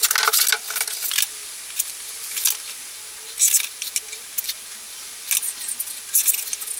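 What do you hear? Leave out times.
Orange masking tape being pulled off the roll, torn and pressed onto plywood boxes.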